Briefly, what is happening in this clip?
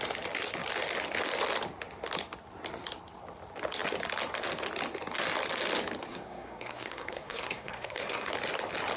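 Crinkly packaging rustled and crumpled by hand in irregular bursts with short pauses, as the small pieces of a collectible figure are unwrapped.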